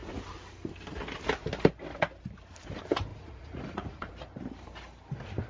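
Footsteps walking along the corridor floor of an abandoned railway carriage: a run of irregular knocks and clicks from steps and scuffs.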